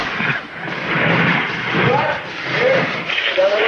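A person's faint voice in a few short groaning sounds that bend up and down in pitch.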